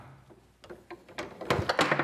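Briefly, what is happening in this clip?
Foosball game in play.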